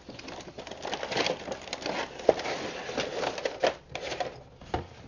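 A long cardboard shipping box being handled and tipped to get its contents out: cardboard and packing rustling and scraping, with irregular knocks, the sharpest about two seconds in.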